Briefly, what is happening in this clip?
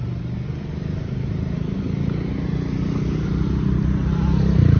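Road traffic passing close by: a steady low rumble of engines and tyres.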